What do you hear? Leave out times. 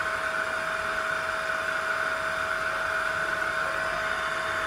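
Small rechargeable bladeless desk fan running: a steady motor whine over a rush of air.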